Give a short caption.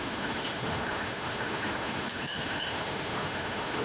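Chicken and masala sizzling in a kadai over high heat while a spatula stirs and scrapes, knocking against the pan in repeated sharp clinks. This is the kosha stage, the released liquid being cooked off as the chicken dry-fries.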